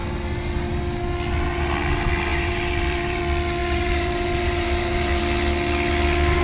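Gaui X7 electric radio-controlled helicopter flying, its motor and rotor whine continuous with the pitch bending slightly up and down. It grows a little louder as the helicopter comes closer.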